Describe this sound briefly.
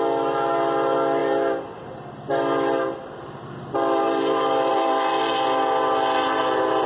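Union Pacific freight locomotive's air horn sounding the grade-crossing signal.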